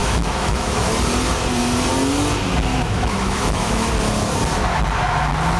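Car engine revving up and down, heard from inside the cabin of a car being drifted.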